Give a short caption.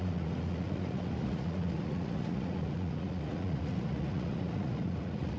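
Single-engine light aircraft's piston engine and propeller heard from inside the cockpit, a steady low hum.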